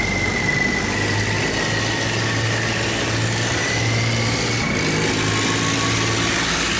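Engine of a self-propelled cargo barge running as it passes close by: a steady low drone with a high howling whine that slowly drops in pitch.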